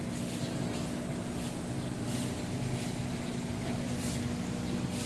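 Steady low mechanical hum with an even hiss over it, and faint soft ticks about once a second.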